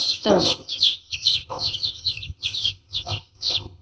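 Birds chirping: a quick, steady string of short high chirps, several a second, with a few fainter lower calls among them.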